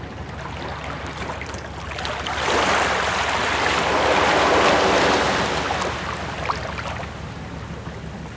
Water in Port Racine, the littlest harbor in France, Zoom H6